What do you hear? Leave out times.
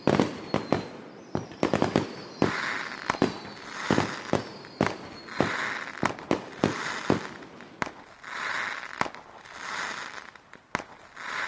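Fireworks going off: a rapid string of sharp bangs and cracks.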